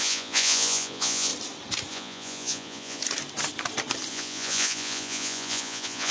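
Sheets of newspaper rustling and crinkling in uneven bursts as they are handled and spread out.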